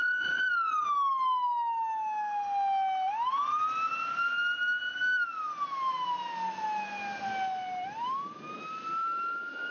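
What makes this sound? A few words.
siren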